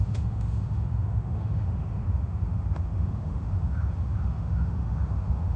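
Outdoor background with a steady low rumble, and a bird calling about four short rising notes, evenly spaced, about four seconds in.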